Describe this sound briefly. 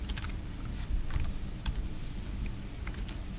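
Typing on a computer keyboard: irregular, quick key clicks as a serial number or license key is keyed in.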